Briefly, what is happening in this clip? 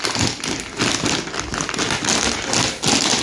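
Thin plastic courier mailer bag crinkling and rustling as hands handle it and work it open.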